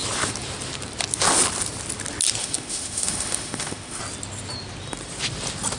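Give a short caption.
Dry twigs being snapped and handled by hand, probably as kindling for a small wood stove: scattered faint crackles and rustles with a few sharp snaps at irregular intervals.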